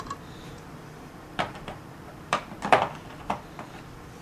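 Sharp metal clicks and clinks, about seven of them, with the loudest a little under three seconds in, as steel sockets are handled and fitted onto a lawn mower blade bolt.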